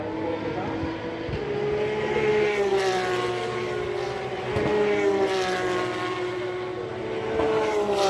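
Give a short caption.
GT race car engines running hard at a distance, their pitch repeatedly rising and falling as the cars accelerate and lift through the corners.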